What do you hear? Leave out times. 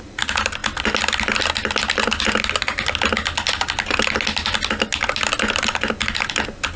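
Fast typing on an NK65 Milkshake Edition mechanical keyboard: prelubed NK_ Silk Yellow linear switches under PBT Cherry-profile keycaps, in a polycarbonate case with an aluminium plate. One sharp click comes first.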